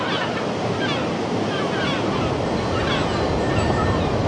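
Sea surf and wind washing steadily, with many short, high bird calls over it, like seabirds on a shore.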